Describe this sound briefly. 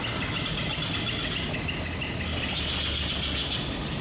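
Insects droning outdoors: a steady high-pitched whine runs throughout.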